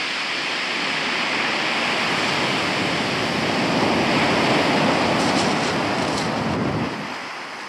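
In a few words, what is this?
surf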